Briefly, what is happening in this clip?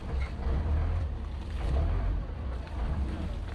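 Wind buffeting the microphone aboard a fishing boat at sea: a strong low rumble that swells and dips, over a steady wash of boat and water noise.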